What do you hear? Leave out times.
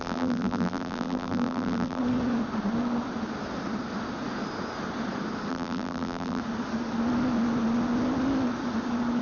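Electric motor and propeller of an AXN foam RC plane in flight, heard from its onboard camera: a low hum that wavers up and down in pitch with the throttle, over steady wind rush.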